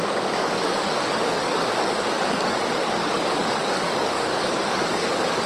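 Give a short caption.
A shallow, rocky river flowing over and between boulders: a steady, even sound of running water.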